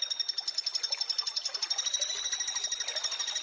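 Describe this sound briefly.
Pelatuk bawang (common flameback woodpecker) giving a continuous, rapidly pulsing high buzzing trill that wavers slightly in pitch, the electric 'konslet' style of call.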